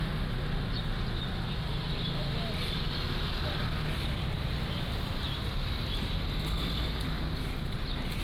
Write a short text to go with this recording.
Fishmonger, Scrape off scales, The sound of birds, Traffic sound, Vendors